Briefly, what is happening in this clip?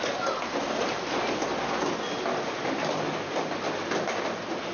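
Hail pelting pavement and hard surfaces: a steady, dense clatter of many small impacts over a rushing wash of noise.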